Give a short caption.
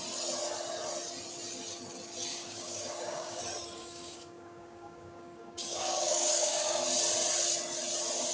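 A small piece of wood sanded against a large sanding disc spinning on a woodturning lathe.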